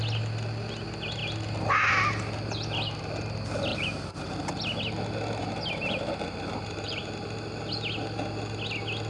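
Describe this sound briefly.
Red fox barking.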